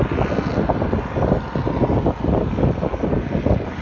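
Many motorboat engines running out on the water, mixed with wind buffeting the microphone in uneven gusts.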